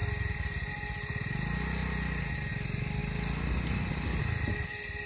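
Insects chirping in an even, repeating pulse, over a low hum that rises and then falls in pitch through the middle.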